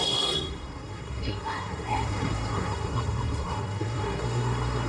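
A vehicle horn honks in a few quick blasts, stopping about half a second in, followed by a low steady traffic rumble.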